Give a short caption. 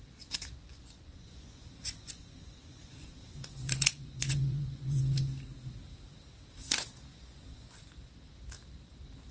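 Thin plastic packaging crinkling and crackling in sharp, irregular bits as a squishy toy is handled and pulled out of its bag.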